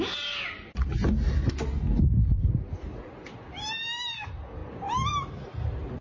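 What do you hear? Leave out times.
A kitten gives three loud, harsh, drawn-out yowls, the "demonic" voice. After a stretch of low rumbling noise come two short, clear, high meows, its sweet "I'm just a baby" voice.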